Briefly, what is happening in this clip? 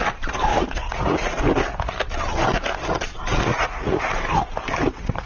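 Close-miked crunching and chewing of crushed ice topped with passion fruit pulp, a continuous run of crackly crunches, with a metal spoon scraping and digging through the ice in a plastic container.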